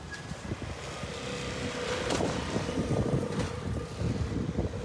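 Street traffic passing close by: a vehicle's engine and tyres swell up about one and a half seconds in and ease off near the end, over a low rumble of wind buffeting the microphone.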